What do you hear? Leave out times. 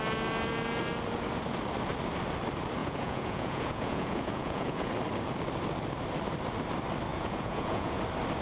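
Honda CBR900RR FireBlade's inline-four engine under way at road speed, almost buried under heavy wind rush on the camera microphone.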